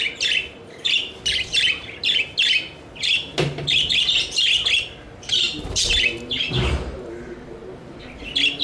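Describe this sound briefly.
A flock of budgerigars chirping and chattering.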